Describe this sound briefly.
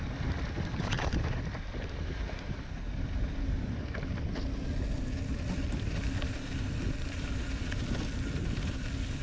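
Wind buffeting an action camera's microphone over the rumble of a mountain bike's tyres rolling down a dry dirt trail, with frequent small knocks and rattles from the bike over rough ground.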